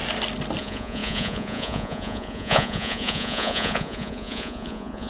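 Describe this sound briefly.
Cardboard phone packaging being handled and opened: scattered rustles, scrapes and light taps.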